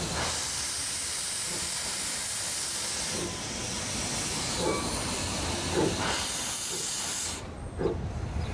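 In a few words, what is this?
steam locomotive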